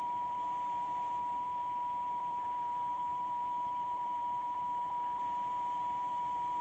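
CB radio receiver putting out a steady 1 kHz test tone over a bed of hiss, receiving a weak injected test signal of about minus 100 dBm during receive alignment.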